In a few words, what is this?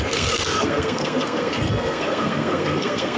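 plastic bag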